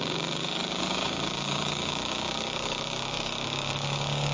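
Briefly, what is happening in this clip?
Hand-built Graham TVR1A twin-cylinder vertical steam engine running on steam, with a steady hiss over its beat.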